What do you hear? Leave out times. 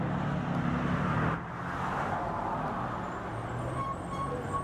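Diesel semi-trucks hauling double belly-dump gravel trailers drive past, their engines pulling with the pitch stepping up and down, the sound changing abruptly a few times.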